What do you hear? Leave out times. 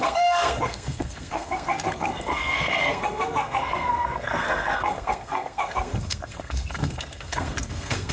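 Domestic hens clucking, with short calls scattered throughout, among frequent small knocks and rustles.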